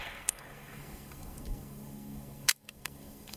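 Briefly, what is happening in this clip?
Type 14 Nambu pistol firing 8mm Nambu.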